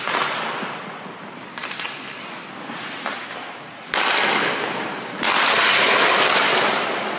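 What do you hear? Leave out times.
Hockey skate blades scraping and carving on rink ice, with sharp knocks of stick and puck on the pads.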